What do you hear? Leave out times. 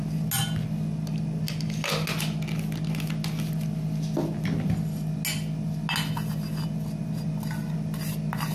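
Plastic spoon stirring and scraping a paste of cornstarch and rose water in a stainless steel saucepan, with irregular light clicks and taps against the pan, over a steady low hum.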